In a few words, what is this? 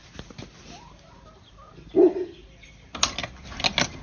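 animal call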